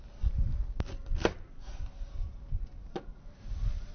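A knife chopping on a cutting board: a few separate sharp strikes, one about a second in, another half a second later, and one more past three seconds.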